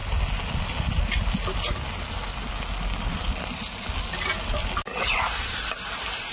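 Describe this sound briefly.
Spatula stirring and scraping through a pan of spiced curry gravy with potatoes and fried brinjal being mixed in, over a steady sizzle.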